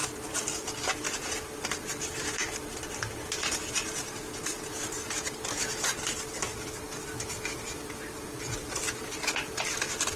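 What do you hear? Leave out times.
Origami paper crinkling and rustling as fingers fold and crease it: irregular short crackles and scratches, with a couple of quieter stretches. A faint steady hum runs underneath.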